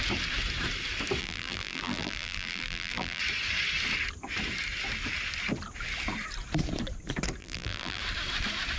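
Small fishing boat under way: a steady rush of water along the hull, with scattered light knocks on the boat and one sharper knock about six and a half seconds in.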